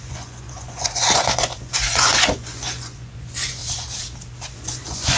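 Paper pages of a picture book being turned and handled, rustling faintly in a few short bursts, the loudest about one and a half seconds in.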